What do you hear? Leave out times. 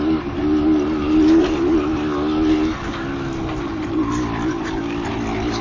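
Yamaha DT200R's single-cylinder two-stroke engine running while riding.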